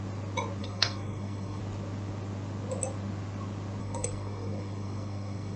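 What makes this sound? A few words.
computer mouse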